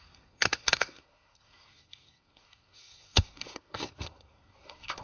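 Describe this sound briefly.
Small handling sounds of a screw-capped aluminium bottle can of coffee being opened.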